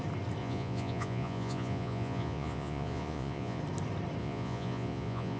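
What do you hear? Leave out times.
Steady indoor background hum and hiss, with a faint steady tone and a few scattered faint ticks.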